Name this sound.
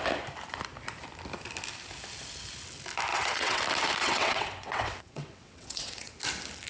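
foam beads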